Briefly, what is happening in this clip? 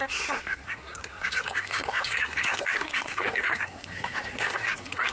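A flock of mallard ducks quacking close by.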